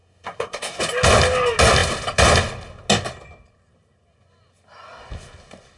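A loud run of bangs and thuds, with something like a brief raised voice about one and a half seconds in, lasting about three seconds; a shorter, quieter stretch of similar noise follows about five seconds in.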